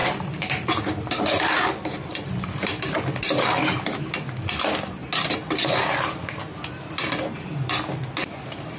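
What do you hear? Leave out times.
Perforated steel ladle stirring mutton pieces in a metal pressure cooker: irregular scrapes and clinks of the ladle against the pot's side and bottom.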